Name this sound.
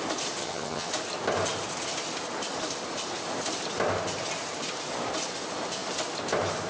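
stamping press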